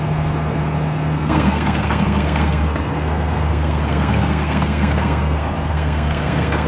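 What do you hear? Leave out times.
Truck-mounted concrete mixer pump working: a steady low engine drone.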